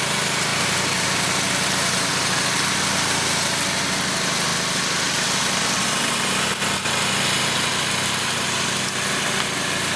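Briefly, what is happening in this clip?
Front-deck ride-on lawn mower running steadily as it mows grass, its engine holding one even pitch throughout.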